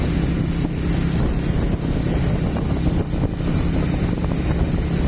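Wind buffeting the microphone on a moving motorcycle, over the steady hum of the bike's engine at cruising speed.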